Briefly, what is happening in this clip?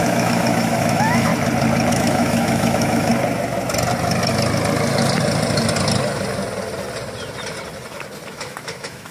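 Piston engine and propeller of a single-engine Cessna running at low taxi power as the plane rolls toward the listener.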